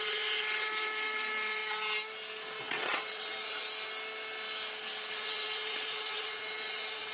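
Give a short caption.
Combination jointer-thickness planer running, its spinning cutterhead whining steadily while a wooden board is planed through it, with a hiss of cutting and a few sharp clicks.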